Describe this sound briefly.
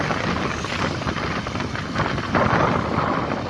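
Wind rushing over the microphone of a moving motorcycle, mixed with steady road and traffic noise.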